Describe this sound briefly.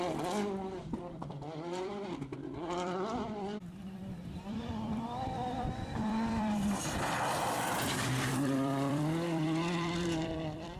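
Citroën DS3 WRC rally car at speed on gravel, its 1.6-litre turbocharged four-cylinder engine revving hard and dropping back again and again through gear changes.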